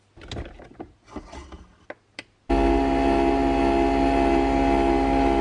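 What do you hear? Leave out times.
Nespresso Vertuo coffee machine brewing.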